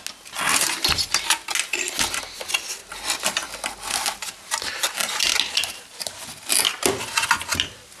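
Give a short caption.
Hands handling a CRT television's chassis board and wiring.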